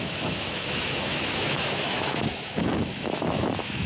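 Cyclone wind and heavy rain: a steady loud hiss, with gusts buffeting the microphone from about halfway through.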